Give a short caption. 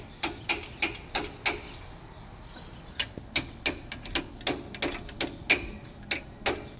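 Hammer blows on metal at the bare rear wheel hub of a VW Kombi, its drum off and the splined axle end exposed.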